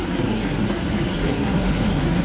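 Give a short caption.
Vehicle engine running with road noise, heard from inside the cab while driving; the engine note shifts several times.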